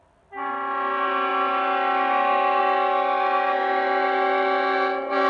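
Leslie S3P (Supertyfon) three-chime air horn, bells 25, 37 and 55, blown at 120 psi. It sounds one long, steady chord that starts abruptly about half a second in, surges briefly louder near the end, and then begins to fade.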